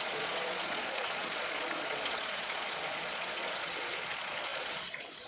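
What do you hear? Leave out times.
Taro root slices frying in hot oil in a shallow pan.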